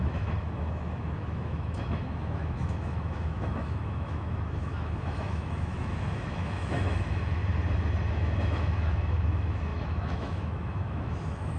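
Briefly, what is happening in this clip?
KiHa 126 series diesel railcar running along the track, heard from inside the car: a steady low rumble and hum, with now and then a sharp clack of the wheels over rail joints.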